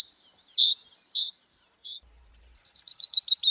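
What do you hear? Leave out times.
Canyon wren singing.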